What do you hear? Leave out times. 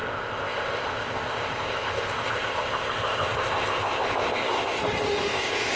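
JR 205 series 5000-subseries electric train pulling into a station.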